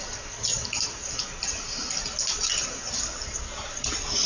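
A handful of faint, scattered clicks and light rustling from small cosmetics being handled, such as lipstick tubes being picked up and uncapped.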